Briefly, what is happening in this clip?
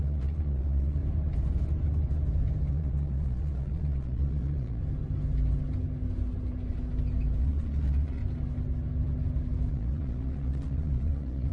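Inside a moving Scania double-decker coach: a steady low engine drone and road rumble.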